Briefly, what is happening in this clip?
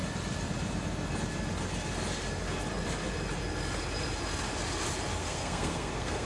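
Freight locomotive horn sounding for a grade crossing.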